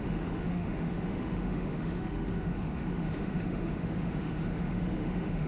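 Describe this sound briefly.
Steady cabin noise of a jet airliner in flight, heard inside the cabin from a window seat by the wing: an unchanging low drone of engines and rushing air.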